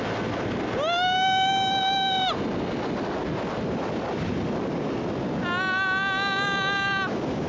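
Wind rushing over the microphone on a Honda Forza 125 scooter running at full throttle. The rider gives two long, high shouts, one starting about half a second in and another about five and a half seconds in.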